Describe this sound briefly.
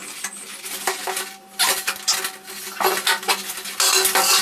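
Heavy rectangular steel box-section tubes clanking and scraping against one another and against a welded steel frame as they are set down and shifted, with repeated sharp metallic knocks.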